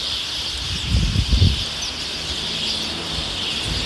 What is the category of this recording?
Soundscapes > Nature